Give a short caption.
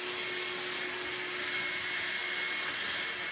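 Upright vacuum cleaner running steadily: a constant rushing hiss with a steady whine in it.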